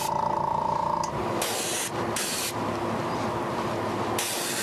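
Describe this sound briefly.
Airbrush spraying thinned acrylic paint: a hiss that starts and stops in repeated bursts as the trigger is pressed and released, over a steady background hum.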